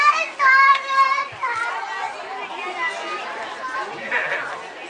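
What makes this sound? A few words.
child voice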